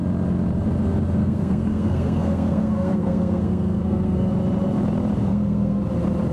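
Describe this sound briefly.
Sport motorcycle engine running in slow traffic. Its pitch steps down as the bike slows.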